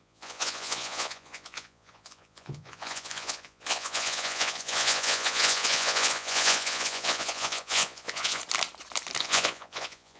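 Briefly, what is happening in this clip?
A small plastic-film Cabbage Taro snack bag being handled and torn open by hand. The crinkling and tearing come in long loud stretches with brief pauses.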